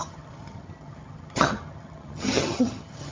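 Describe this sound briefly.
Loud, exaggerated snoring from a woman asleep: several rough, low snores.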